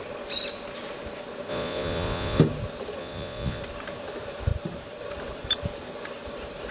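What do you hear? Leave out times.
Grassland ambience.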